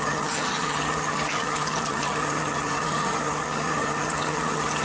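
A ladle scooping thick stew out of a cast-iron Dutch oven, with soft wet squishing and a couple of faint clicks early on, over a steady background hum.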